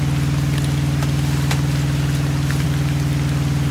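A steady low droning hum with a fast, even pulse, running unchanged throughout.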